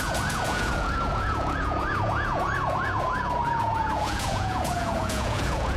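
Emergency vehicle sirens in street traffic. One wails rapidly up and down, about two to three times a second, while a second siren tone rises quickly and then slowly falls in pitch over several seconds, over a low traffic rumble.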